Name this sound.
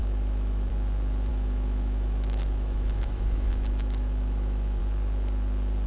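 electrical hum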